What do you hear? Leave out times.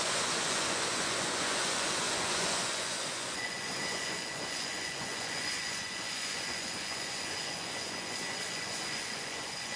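Aircraft-carrier flight-deck noise: steady rushing wind and jet-engine roar.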